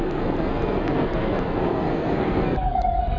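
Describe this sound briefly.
New York City Subway train running past the platform: a steady, loud rumble and rattle of the moving cars.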